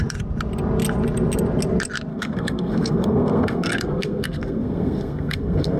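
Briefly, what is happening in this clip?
Brass rifle cartridges being pushed into a metal detachable box magazine: many sharp, irregular metallic clicks and clinks of cartridge on cartridge and magazine lips, with a low rumble underneath.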